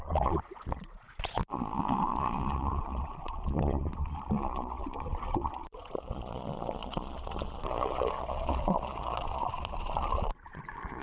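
Muffled underwater gurgling and rushing of water around a submerged action camera while snorkeling, breaking off abruptly a few times.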